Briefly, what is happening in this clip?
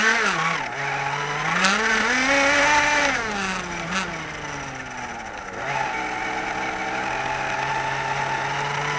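Small engine of a radio-controlled buggy, heard from its onboard camera, revving up and down repeatedly as it drives over grass.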